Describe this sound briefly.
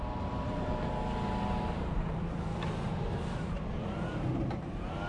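Street traffic and motor vehicle engines passing, over a continuous low rumble. A pitched engine or machine tone rises and falls several times and holds steady for stretches.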